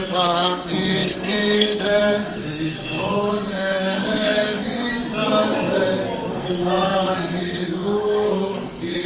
Greek Orthodox baptism - Monastery Osios David, Evia (Euboia)